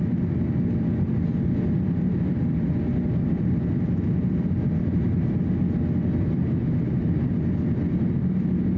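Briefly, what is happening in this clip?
Airbus A350-900 cabin noise in flight: the steady deep roar of airflow and the Rolls-Royce Trent XWB engines heard from a window seat by the wing, with faint steady hums.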